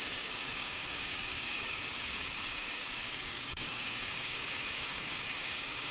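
High-voltage spark arcing continuously across a spark plug's gap, driven by a homemade dual ignition coil circuit at 40–60 kilovolts: a steady loud hiss with a high whine above it. It cuts out for a moment about three and a half seconds in.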